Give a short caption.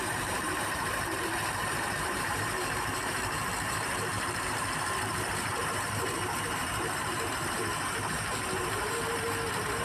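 Fujicascope 8mm film projector running on test with its cover off: the motor and belt-driven mechanism give a steady mechanical hum.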